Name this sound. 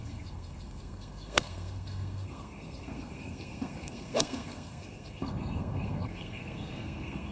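golf club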